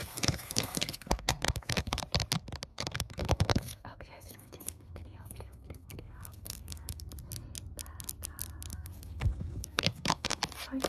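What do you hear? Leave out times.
Long fingernails tapping and scratching on a small hard object held right up to the microphone, making rapid, irregular clicks.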